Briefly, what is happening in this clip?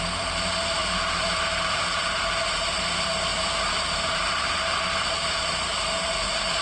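Single piston engine and propeller of a Socata TB10 Tobago light aircraft droning steadily in cruise on approach, heard from a wingtip camera over a heavy rush of airflow noise.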